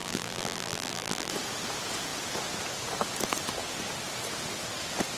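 Steady rushing of water, with scattered light clicks and taps throughout.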